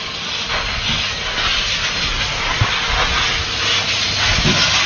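Vacuum cleaner running steadily, its wand sucking over the bare metal floor of a van's cargo area, with a couple of faint knocks.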